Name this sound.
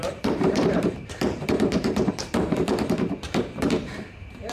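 footsteps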